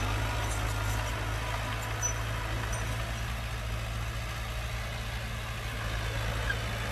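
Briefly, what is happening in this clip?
Heavy diesel engine of earthmoving machinery running steadily at a low, even pitch.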